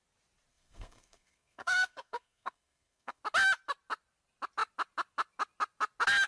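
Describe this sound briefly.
Domestic hens clucking.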